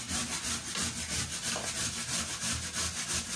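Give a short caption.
Rapid, rhythmic scraping strokes, rubbing on a hard surface.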